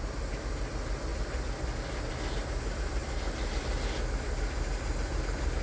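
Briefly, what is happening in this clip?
ČKD T 669.1 (class 771) six-cylinder diesel-electric locomotive running with a steady low rumble as it hauls a freight train past.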